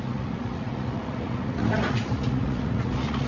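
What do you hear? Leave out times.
Steady low mechanical hum.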